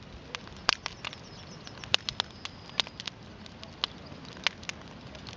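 Wood bonfire crackling, with irregular sharp pops over a steady hiss. It cuts off abruptly near the end.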